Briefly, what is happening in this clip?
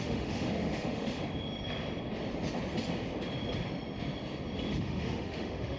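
Taki 1000 petroleum tank wagons of a departing oil freight train rolling past, their wheels clicking steadily over rail joints.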